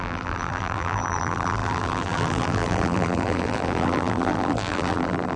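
Steady background noise with a low rumble, slowly swelling, and a brief click about four and a half seconds in.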